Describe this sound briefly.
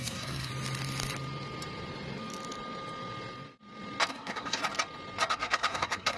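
Stick welding thin plate with a 2 mm electrode at 50 amps: a steady crackling hiss over a low hum.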